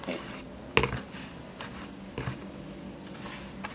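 Handling noise from a homemade portable speaker box being moved on a desk: a sharp knock about a second in and a few softer bumps, over a faint steady low hum.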